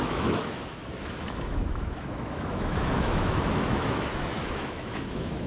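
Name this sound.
ocean waves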